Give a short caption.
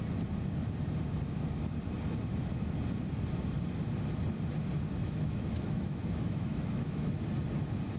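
Airbus A380 cabin noise in flight: a steady low rumble of engines and rushing air heard through the fuselage.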